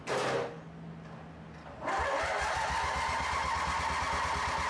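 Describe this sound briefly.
Briggs & Stratton engine of a 1994 AYP 18.5 HP lawn tractor starting for the first time.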